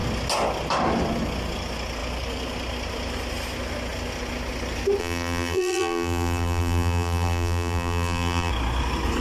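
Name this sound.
car horn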